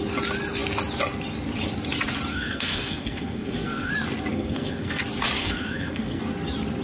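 A bird repeating a short rising-and-falling whistled call about every second and a half, over sharp taps and leaf rustles from a bamboo mango-picking pole working in the tree's branches.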